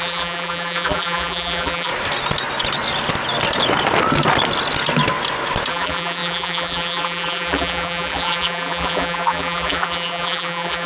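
Thin plastic masking sheeting crinkling and rustling as it is spread over a car, sped up by time-lapse into a dense run of clicks, crackles and short high squeaks.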